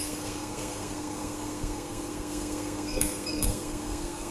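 Vending machine keypad beeping as its buttons are pressed: one short beep with a click just after the start, then two more quickly one after another a little past three seconds in. Under them a steady machine hum runs and cuts off at the very end.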